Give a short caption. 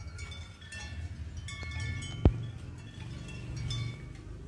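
Chimes ringing at scattered pitches.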